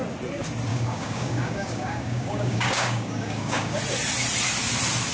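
A small goods vehicle's engine runs steadily while barricade poles are moved, giving several sharp knocks. Voices can be heard around it, and a hiss rises near the end.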